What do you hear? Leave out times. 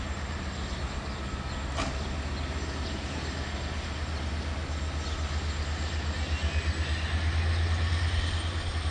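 Romanian Class 60 (LDE) diesel-electric locomotive's engine working under load as it hauls a rake of tank wagons away.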